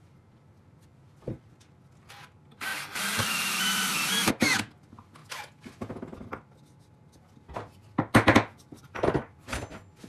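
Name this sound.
cordless drill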